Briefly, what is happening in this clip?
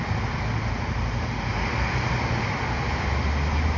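Steady traffic on a wet highway: tyres hissing on the rain-soaked road over the low hum of many engines.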